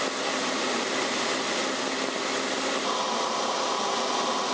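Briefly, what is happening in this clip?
Light aircraft's piston engine and propeller running steadily in flight, heard from aboard the plane.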